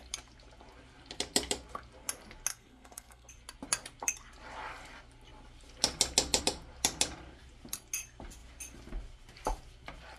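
Kitchen utensils clinking against dishes in uneven runs of sharp taps, with a quick run of about eight taps around five and a half to six and a half seconds in.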